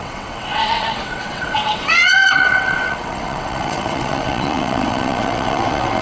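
Male Indian peafowl (peacock) calling: a loud, short honking call about two seconds in, with fainter calls a second or so before it.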